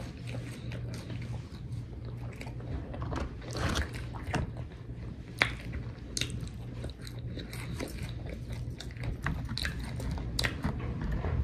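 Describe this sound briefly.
Eating sounds: biting into and chewing fried chicken wings and french fries, with scattered short crunches and clicks that come thicker a few times.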